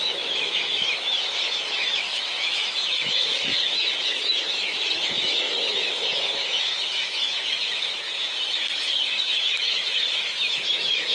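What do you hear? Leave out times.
Dense, steady high-pitched chorus of birdsong.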